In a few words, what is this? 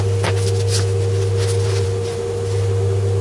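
power tool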